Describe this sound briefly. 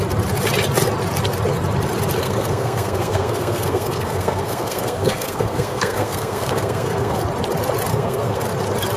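Steady rumble and rattle of a Coker Monster Cruiser bicycle, with its 36-inch tyres, rolling over city pavement, picked up by cameras mounted on the bike, with a few light knocks.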